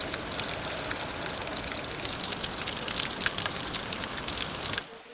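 Water trickling and splashing onto rock, a steady hiss full of small quick splashes. It cuts off suddenly about four and a half seconds in, leaving only a faint hiss.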